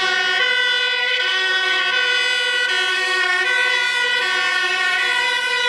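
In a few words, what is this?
fire truck siren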